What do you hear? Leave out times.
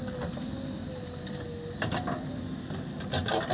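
Diesel engines of a JCB 3DX backhoe loader and a Mahindra tractor running steadily while the backhoe digs and loads soil. The engine hum dips briefly in pitch now and then.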